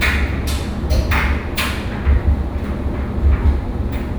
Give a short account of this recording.
Dryer sound, Binaural recordings, Sony PCM D100+ Soundman OKM II